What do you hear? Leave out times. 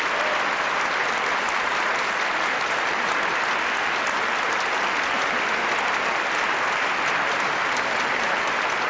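A large concert audience applauding, a steady, unbroken clapping from the whole hall.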